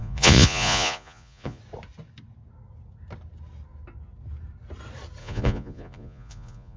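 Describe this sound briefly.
Socket wrench with a 12 mm socket loosening the oil filter housing bolts: scattered metal clicks and tool handling.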